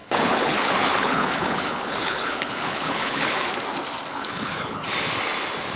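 Breath blown hard and steadily into a smouldering grass tinder bundle to bring a flint-and-steel ember up to flame, a rushing of air close to the microphone that starts suddenly, with a short break about four and a half seconds in.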